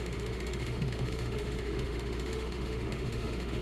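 A vehicle's engine running steadily with a low, even drone, heard from aboard the vehicle as it moves slowly across a pasture.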